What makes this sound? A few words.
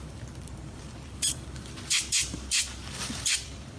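rifle shot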